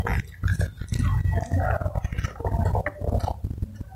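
A person chewing a mouthful of rice and vegetable bhaji, close to the microphone, in irregular spurts with small clicks.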